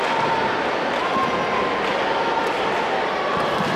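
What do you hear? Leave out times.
Badminton rally.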